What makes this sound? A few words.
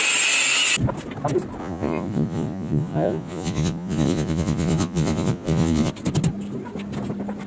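hammer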